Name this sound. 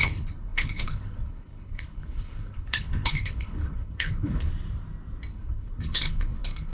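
coilover collar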